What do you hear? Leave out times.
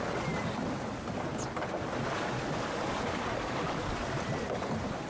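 Wind and waves rushing and splashing against a small sailboat's hull as it sails close-hauled into a choppy sea, with scattered clicks and knocks.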